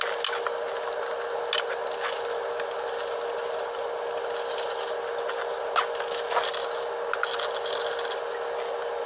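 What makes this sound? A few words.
wrench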